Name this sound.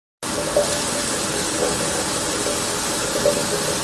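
waterfall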